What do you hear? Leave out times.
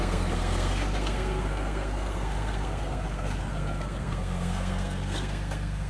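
Heavy diesel earthmoving machinery running continuously.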